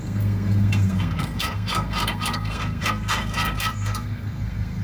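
Steel combination wrench and threaded bolt clinking together as the wrench is brought up and fitted to the nut: a run of light, slightly ringing metallic clicks, a few a second, beginning about a second in.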